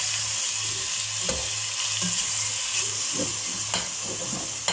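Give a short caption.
Chicken pieces and freshly added tomatoes sizzling in oil in a pot while being stirred with a spatula.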